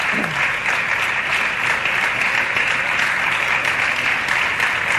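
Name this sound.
audience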